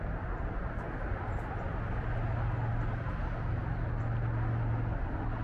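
Steady low rumble of distant engine noise, with a low hum that grows louder through the middle and eases near the end.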